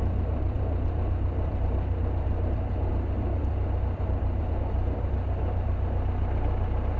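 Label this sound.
aircraft engine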